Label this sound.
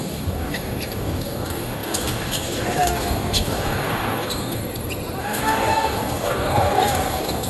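volleyball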